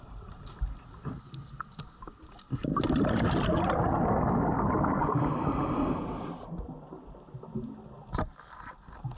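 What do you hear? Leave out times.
Scuba regulator exhaust bubbling underwater.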